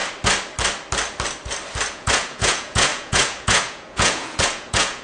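Meat mallet pounding a chicken breast through plastic wrap on a plastic cutting board, in steady blows about three a second, to flatten the breast to an even thickness.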